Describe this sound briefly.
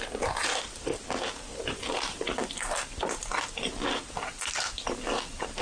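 Close-miked eating of a flaky, cream-topped Danish pastry: crunchy bites into the layered crust and chewing with many small mouth clicks.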